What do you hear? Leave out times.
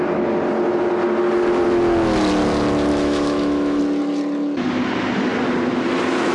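Ford GT40 race cars' V8 engines revving and accelerating away, the pitch climbing and dropping again and again as they change gear and pass, one car after another.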